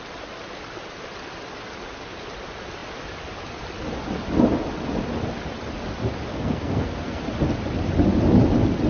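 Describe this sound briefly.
Steady rain falling.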